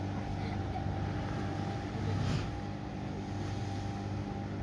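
Small motorboat's engine running steadily, a constant low drone as the boat moves along. A brief louder rush of noise comes about halfway through.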